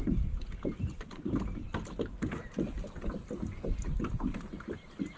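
Small waves lapping and slapping against the hull of a small boat, in irregular soft splashes and knocks.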